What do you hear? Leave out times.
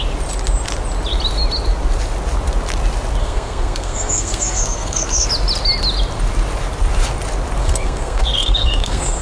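Small songbirds singing in the woods: four or five short, high, chirpy phrases that fall in pitch.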